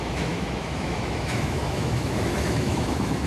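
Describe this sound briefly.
Long container freight train, hauled by an electric locomotive, passing at speed: a loud steady rumble of wheels on rail with scattered clicks.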